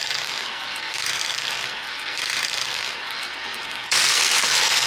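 Four bursts of quick crackling rattle, like a shower of small objects landing. Each starts suddenly and dies away over about a second, and the fourth, a little before the end, is the loudest. It is an added effect timed to the pom-poms tumbling onto the table.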